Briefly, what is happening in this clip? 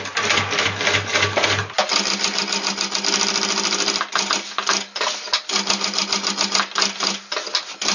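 Industrial sewing machine stitching through canvas and a leather tab.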